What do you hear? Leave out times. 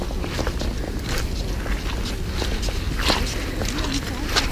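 Footsteps walking over a field of soil and young crops.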